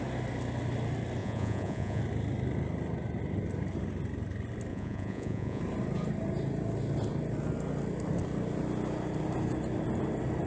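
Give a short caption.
Motor scooter engine running as it is ridden, heard from the rider's seat: a steady hum whose pitch shifts a little as the speed changes.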